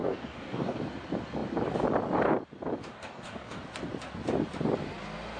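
Digger derrick truck's Caterpillar 3126 diesel engine running the hydraulics while the boom moves, the sound swelling and easing unevenly. A quick run of about eight sharp clicks comes between two and a half and four and a half seconds in.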